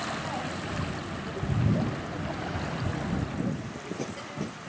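Wind buffeting the microphone in irregular low rumbling gusts over a steady outdoor hiss.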